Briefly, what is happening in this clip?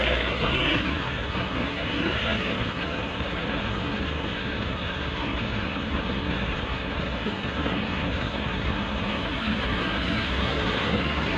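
Steady engine and road noise heard from inside a car's cabin in slow traffic, a low rumble with hiss.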